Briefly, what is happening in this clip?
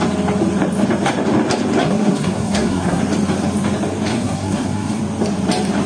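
Hitachi Zaxis hydraulic excavator's diesel engine running steadily, with repeated irregular cracking and crunching as its pulverizer jaw works the concrete and brick rubble.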